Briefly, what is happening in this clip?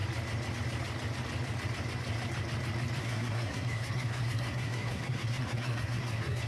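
Truck engine sound running steadily from a toy RC cement mixer truck.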